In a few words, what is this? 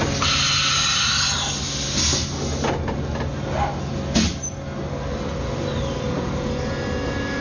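CNC machine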